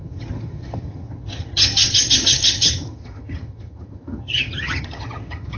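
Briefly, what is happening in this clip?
Budgerigars chattering in a cage, with three loud bursts of rapid harsh squawking.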